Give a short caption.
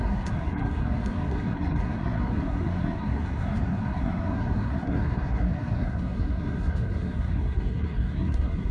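Boeing 737-800's CFM56 jet engines at taxi power, heard inside the cabin as a steady low rumble.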